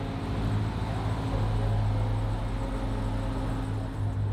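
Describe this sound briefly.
Car engine running loudly at a steady speed, holding one low, even note.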